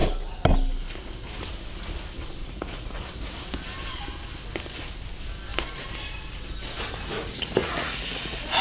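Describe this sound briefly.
Cleaver chopping ginger and scallion on a thick wooden chopping block.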